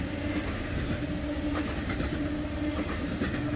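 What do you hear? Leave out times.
Double-stack intermodal well cars of a freight train rolling past at speed: a steady rumble of steel wheels on rail, with irregular clacks over the rail joints and a steady wheel squeal.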